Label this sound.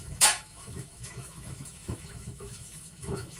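kitchen handling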